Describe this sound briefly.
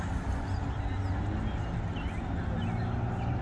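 Low, steady rumble of idling vehicle engines.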